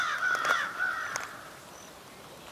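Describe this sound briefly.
A crow cawing.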